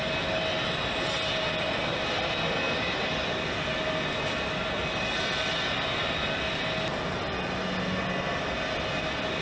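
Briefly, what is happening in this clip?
Factory machinery running steadily, a constant mechanical drone with a steady hum, as the motorized track-mounting mechanism works a steel crawler track onto an excavator undercarriage.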